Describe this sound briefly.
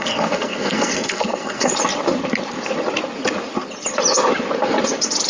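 Close-up eating sounds: chewing and lip smacks, and fingers mixing rice on a steel plate, giving many small scattered clicks.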